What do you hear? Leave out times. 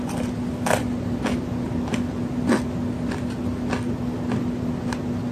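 Close-up crunching of a person biting and chewing a large homemade chocolate-and-raisin cookie, crisp and crumbly.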